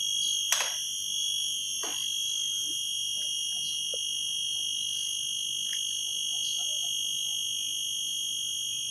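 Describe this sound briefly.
A faint, steady high-pitched whine in several bands, with small clicks and rustles as fingers work through a small dog's fur.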